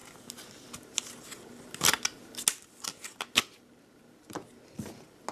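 Hard plastic parts of an ultrasonic essential oil diffuser clicking and knocking as they are handled and pulled apart, in irregular taps with a few sharper knocks about two, three and a half and five seconds in.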